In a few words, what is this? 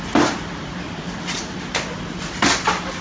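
refrigerator fan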